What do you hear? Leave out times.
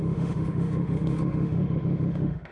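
Triumph Street Triple RS 765's three-cylinder engine through an SC Project S1 exhaust while riding. It pulls steadily, eases off.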